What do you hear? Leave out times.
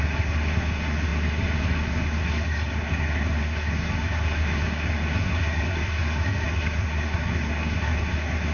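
Light aircraft's piston engine and propeller running steadily in cruise flight, a constant low drone that holds the same pitch throughout.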